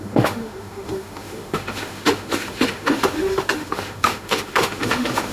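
Wire whisk clicking and tapping against the sides of a plastic mixing bowl while flour is stirred into the yeast sponge, irregular taps about three a second. A sharper knock comes about half a second in.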